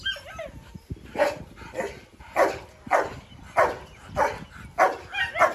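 Dog barking repeatedly, somewhat under two barks a second, from about a second in, after a few short high yelps near the start.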